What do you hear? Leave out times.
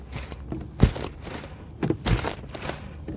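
Sewer inspection camera's push cable being pulled back out of a drain line and handled at the reel, giving irregular clicks and knocks throughout over a low steady hum.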